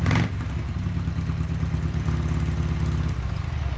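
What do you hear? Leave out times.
Harley-Davidson Sportster's air-cooled V-twin running just after being started on its newly installed battery.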